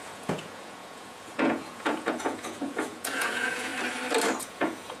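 Denon DN-D4000 CD transport starting up on power-on: the tray motor pulls the drawer shut, with a short whir and a handful of faint clicks, the loudest click about four seconds in. The transport is initialising normally after a laser pickup replacement.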